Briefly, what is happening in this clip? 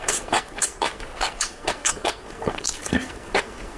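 Close-miked mukbang eating of enoki mushrooms in chili oil: wet chewing and smacking clicks.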